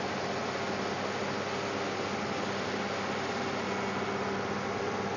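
Cat D7H bulldozer's six-cylinder diesel engine running steadily under load while the blade pushes topsoil, heard up close from the machine.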